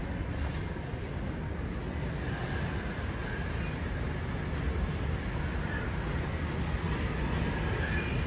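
R142 subway train approaching along the elevated track: a steady low rumble that slowly grows louder.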